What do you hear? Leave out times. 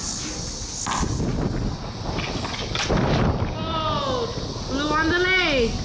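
Sound-board combat lightsabers humming and swinging, with several sharp clashes scattered through the bout, echoing off bare concrete walls.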